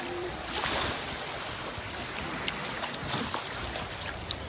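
Steady rush of sea water and wind, with a low rumble and a few faint clicks.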